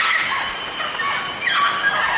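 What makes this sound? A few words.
chachalaca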